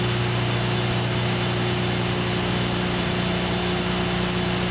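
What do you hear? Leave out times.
Steady hiss with a constant electrical hum and no other sound. This is the noise floor of an old videotape transfer, with no game sound on it.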